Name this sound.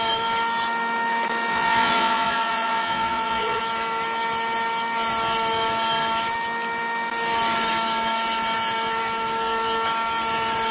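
table saw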